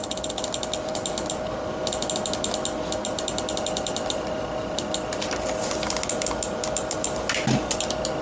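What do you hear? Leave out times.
Rapid, repeated clicking at a computer in three long runs.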